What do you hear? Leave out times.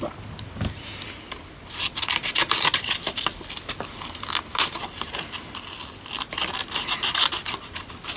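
Paper rustling and crinkling in short, irregular bursts as a printed paper cut-out is handled and bent.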